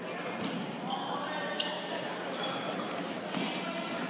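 Basketball game sounds in a gym: the ball bouncing on the hardwood floor, short high sneaker squeaks several times, and a steady murmur of spectator chatter echoing in the hall.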